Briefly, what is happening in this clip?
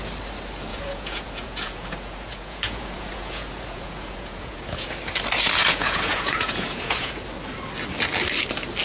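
Knife scraping butter out of its paper wrapper with small scattered clicks.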